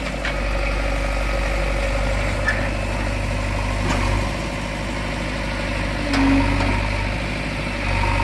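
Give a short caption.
Diesel engines of a JCB 3DX backhoe loader and an Ashok Leyland tipper truck running close by, a loud steady engine hum.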